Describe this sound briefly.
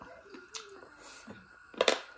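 Close-mic mouth sounds of eating rice and duck curry by hand: wet chewing and smacking.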